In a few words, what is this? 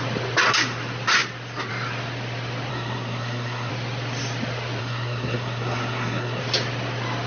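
dumbbells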